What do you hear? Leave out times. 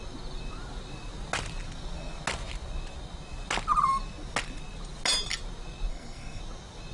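An owl hooting.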